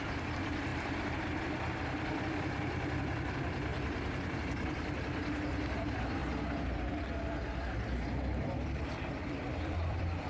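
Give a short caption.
Diesel engine of a double-decker bus running and pulling away at low speed, a steady low rumble.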